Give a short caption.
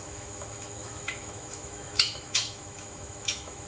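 Eating at a table: quiet chewing and wet mouth sounds, with about six sharp clicks of chopsticks and spoon.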